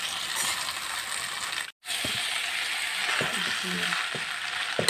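Egg chow mein noodles and vegetables sizzling in an aluminium kadai, with a metal spatula and fork scraping and clicking against the pan as they are stirred. The sound cuts out briefly about two seconds in.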